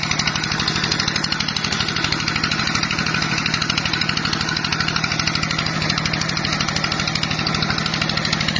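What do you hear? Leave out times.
Single-cylinder diesel engine of a công nông (two-wheel tractor pulling a loaded trailer) running steadily with a fast, even thump.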